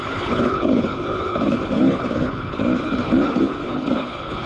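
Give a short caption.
Dirt bike engine running hard, its revs rising and falling over and over as the throttle is worked along a rough trail.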